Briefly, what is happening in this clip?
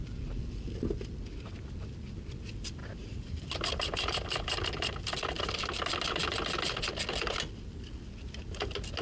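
Ratchet wrench clicking in several quick runs as the rear differential's mount bolts are backed out.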